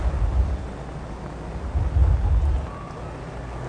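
Heavy rain falling steadily, with a low rumble that swells about two seconds in and dies away within a second.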